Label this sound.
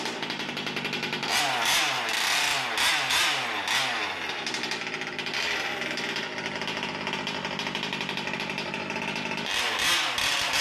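RC truck engine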